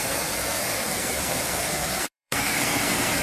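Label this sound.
stream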